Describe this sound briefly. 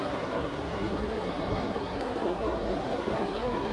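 Steady rush of a small river's flowing water, even and unbroken.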